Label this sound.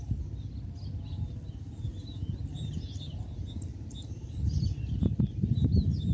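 birds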